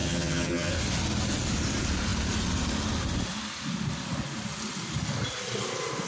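Heavy rain and tyres hissing steadily on a wet road as traffic passes. A low rumble runs through the first half and fades about three seconds in.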